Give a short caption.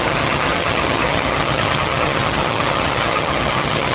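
1955 Allis-Chalmers WD-45 Diesel tractor's six-cylinder diesel engine running steadily.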